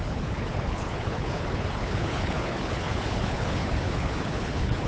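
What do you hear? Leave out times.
Steady rush of wind and breaking surf.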